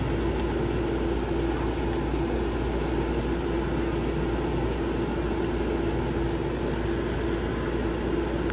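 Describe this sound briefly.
Steady high-pitched insect chorus holding one pitch without a break, over a fainter steady low hum.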